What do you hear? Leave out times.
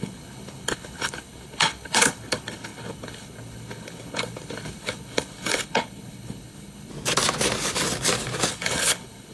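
Stiff 67 lb Neenah cardstock petals rustling and crinkling as they are pressed together and shaped by hand, with scattered sharp taps and clicks.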